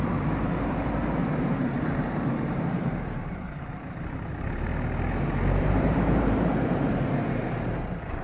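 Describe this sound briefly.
JCB backhoe loader's diesel engine running as the machine drives and manoeuvres.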